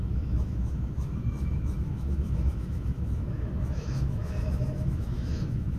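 Coloured pencil shading on paper: faint, soft scratching strokes in short runs, over a low steady rumble.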